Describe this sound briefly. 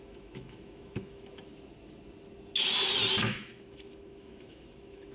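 Power drill driving a screw to fix a metal drawer slide rail.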